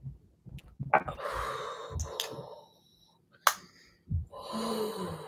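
A woman smelling perfume on a paper blotter card: two long, breathy inhalations, starting about half a second in and again about four seconds in, the second turning into a low hummed sigh. A few sharp clicks fall between them.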